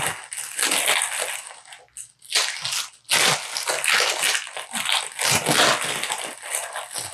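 Clear plastic packaging crinkling and rustling in fits and starts as it is torn open and worked off by hand, with a short pause about two seconds in.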